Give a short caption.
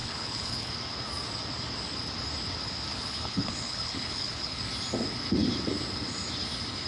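A steady, high chorus of night insects trilling.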